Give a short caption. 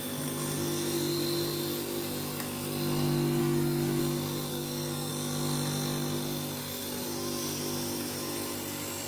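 Semi-automatic optical lens edger running, its motor humming and its grinding wheel shaping a clamped spectacle lens with a steady hiss.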